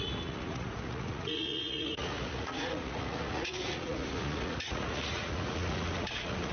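Metal spatula scraping and clanking against a large iron wok as fried rice is stirred and tossed, with short strikes about once a second over a steady sizzle and street traffic. A vehicle horn honks briefly about one and a half seconds in.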